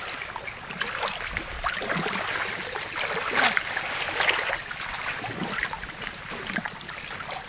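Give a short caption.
Shallow water sloshing and lapping around wading legs, with small irregular splashes and drips, behind a faint steady high tone.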